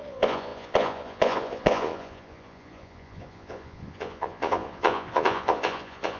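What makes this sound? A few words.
hammer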